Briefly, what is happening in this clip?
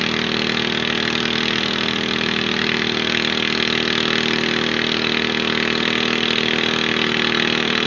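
Garden tractor engine running steadily under load as it pulls the weight sled down a pulling track, growing slowly louder as it comes closer.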